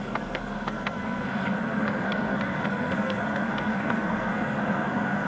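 Quick plastic clicks of a Mercedes-Benz W220's climate-control buttons being pressed, about four a second, stopping a little past three and a half seconds in. Under them is a steady hum that grows louder about one and a half seconds in as the ventilation blower speeds up.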